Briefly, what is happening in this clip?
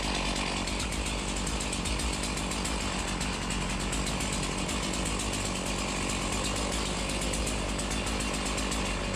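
A chainsaw being pull-started.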